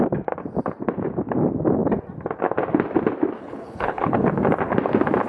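Aerial fireworks bursting in a dense, rapid run of cracks and pops, thinning out for a moment midway and thickening again about three and a half seconds in.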